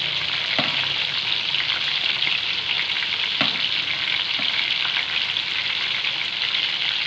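Marinated prawns deep-frying in hot oil, a steady sizzle, with a few light knocks of a slotted spoon against the pan as the pieces are stirred and turned.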